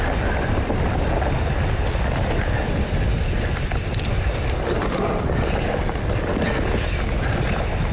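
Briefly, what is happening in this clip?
Mountain bike ridden down a dirt trail: a steady rush of wind on the microphone and tyre noise, with many short clicks and knocks from the bike over bumps.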